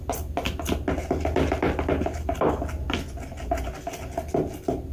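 Metal spoon stirring a little white glue and baby oil in a clear plastic bowl, making quick, irregular scraping clicks against the bowl.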